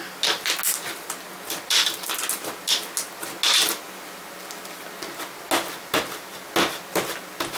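Very thick, stiff butter slime being squeezed and worked in the hands, giving irregular sharp clicks and pops, some in quick clusters, with a pause of a second or so midway.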